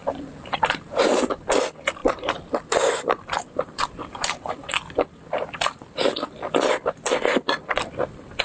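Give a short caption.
Close-miked eating of sauce-glazed skewered food: rapid, continuous chewing clicks and mouth sounds.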